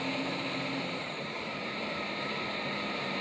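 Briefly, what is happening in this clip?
A 1996 Nova RTS transit bus's Detroit Diesel Series 50 four-cylinder diesel and Allison transmission running under way, heard from on board. The drive noise is steady.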